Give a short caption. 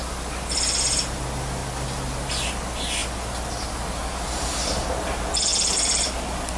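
Short, high-pitched bird chirps now and then over a steady low hum.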